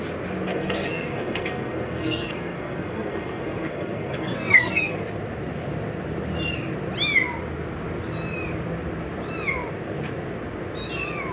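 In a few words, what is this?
kitten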